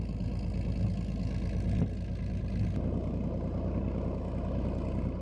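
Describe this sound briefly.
Isotta Fraschini W18 petrol engines of a Swedish T26 torpedo boat running loud and steady.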